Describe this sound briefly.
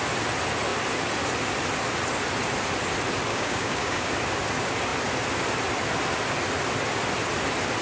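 Heavy rain falling steadily on a tin roof, a dense even hiss at a constant level.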